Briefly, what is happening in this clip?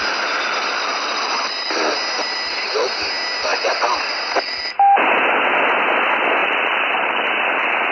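Radio receiver audio from a software-defined radio tuned to the 27.100 MHz CB repeater channel.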